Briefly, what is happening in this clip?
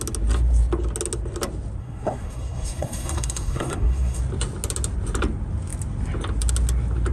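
Hand ratchet with a 19 mm socket clicking in short, uneven runs while it tightens a bolt that had worked loose on a trailer bracket, with a few sharper metal clinks.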